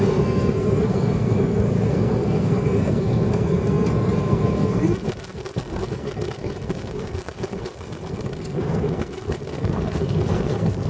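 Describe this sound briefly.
Cabin noise of an Airbus A380 on landing: a steady rumble of engines and airflow over the wing on short final.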